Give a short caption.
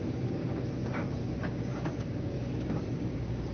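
Excavator's diesel engine running steadily under working load while the bucket digs and dumps mud, heard from the operator's seat, with a few short knocks scattered through it.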